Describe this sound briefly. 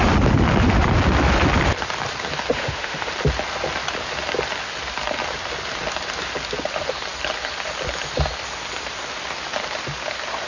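Heavy rain pattering on a clear plastic tarp and the surrounding forest floor, loud and dense.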